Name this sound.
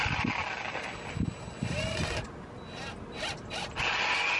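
cordless drill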